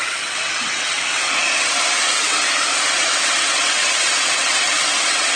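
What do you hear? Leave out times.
Hand-held hair dryer blowing steadily, used to dry wet acrylic paint on paper.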